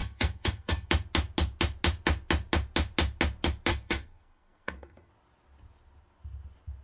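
A hammer striking a screwdriver driven into a rusted, seized hard-drive screw, in a fast, even run of sharp metallic taps, about six a second. The taps stop just over three and a half seconds in, and two or three more follow about a second later.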